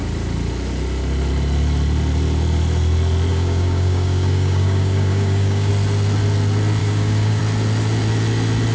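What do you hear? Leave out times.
Motorcycle engine pulling away and accelerating.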